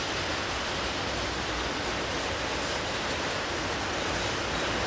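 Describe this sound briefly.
Tank wagons of a long freight train rolling past.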